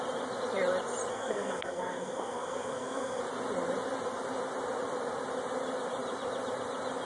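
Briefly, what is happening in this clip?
A large honeybee swarm buzzing around an open hive box, a steady hum at one pitch.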